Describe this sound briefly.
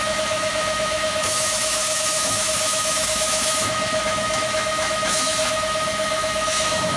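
Compressed air hissing in bursts from the pneumatics of a Mazak Super Turbo X510 MkII CNC laser cutter's sheet loader.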